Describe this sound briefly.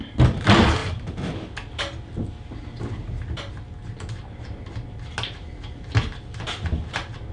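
Irregular clicks and light clatter of a screwdriver working screws on a moulded case circuit breaker and its parts being handled.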